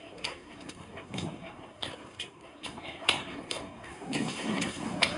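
Close-up eating sounds of a man eating water rice and fried vegetables by hand: chewing and wet mouth smacks, with scattered sharp little clicks, the chewing busier near the end.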